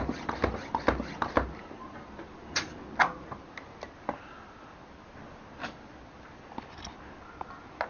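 Bicycle tyre being pumped up: about five quick, even pump strokes, then scattered clicks and taps as the pump and valve are handled.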